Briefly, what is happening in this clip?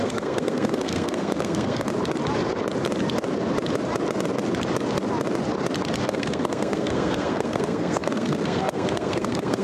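Many F2 consumer firework batteries (cakes) firing together: a dense, unbroken barrage of launch shots, bangs and crackling bursts.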